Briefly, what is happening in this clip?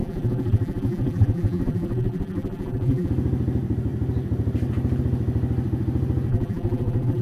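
ATV engine running steadily, without revving.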